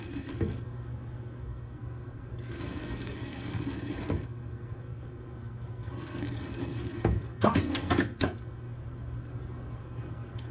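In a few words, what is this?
sewing machine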